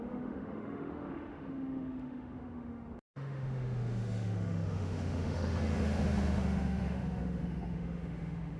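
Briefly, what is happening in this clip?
Motorcycle engines on a twisting road, in clips joined by two abrupt cuts.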